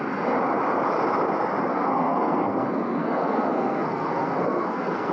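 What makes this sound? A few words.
jet engine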